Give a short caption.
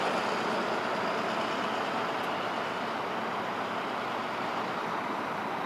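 Jet aircraft engines.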